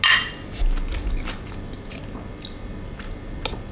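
A person eating fresh salad: one loud crunchy bite just after the start, then faint chewing.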